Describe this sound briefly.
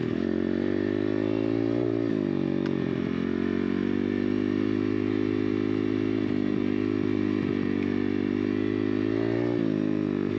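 Apollo RFZ 125cc pit bike's single-cylinder four-stroke engine running under way, revving up and easing off several times.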